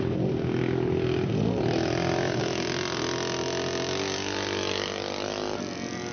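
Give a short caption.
Several flat-track racing motorcycles running around a dirt oval, their engines revving up and down and overlapping as they go through the turns and pass by.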